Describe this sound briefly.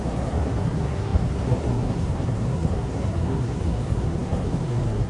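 Steady rushing noise of a working maple sap evaporator at full boil: the fire under the pans and the sap boiling, even and unbroken throughout.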